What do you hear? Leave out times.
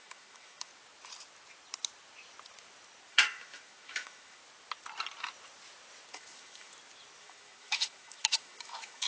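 A spoon scraping and clicking against snail shells and a clay mortar as minced filling is scooped and packed into the shells.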